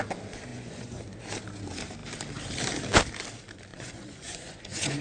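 Scattered small clicks and rustles with a sharper knock about three seconds in, over faint room noise.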